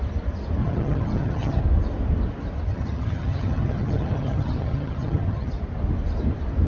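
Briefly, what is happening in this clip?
Wind rumbling on the microphone over the rush of shallow stream water, with a few faint ticks.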